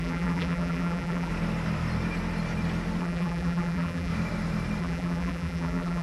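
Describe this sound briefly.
Branson 2400 compact tractor's three-cylinder diesel engine running steadily while pulling a middle buster through garden soil, growing steadily fainter as the tractor moves away.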